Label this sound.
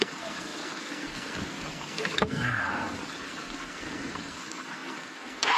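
dirt bike engine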